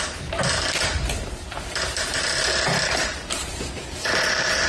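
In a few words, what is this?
plastic wrapper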